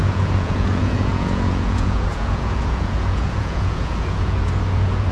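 Strong wind blowing across the microphone, with a steady low hum underneath.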